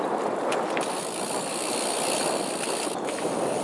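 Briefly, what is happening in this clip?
Mountain bike rolling fast along a dirt and gravel forest track: a steady rush of tyre and rolling noise.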